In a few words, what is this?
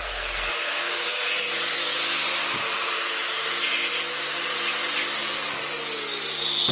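angle grinder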